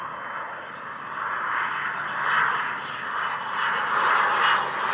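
Engines of a Gates Learjet C-21A jet (twin Garrett TFE731 turbofans): a steady jet rush that grows louder over a few seconds in uneven swells.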